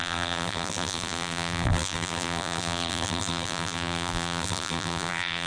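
Sulphur-crested cockatoos feeding at a seed dish: scattered small clicks of beaks cracking sunflower seeds and pecking the dish, with one sharper knock about one and a half seconds in.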